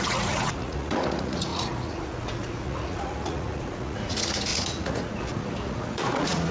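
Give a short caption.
Rice-cake extruding machinery running with a steady hum and a wash of rushing, watery noise, with scattered clicks and knocks. The sound changes abruptly a few times.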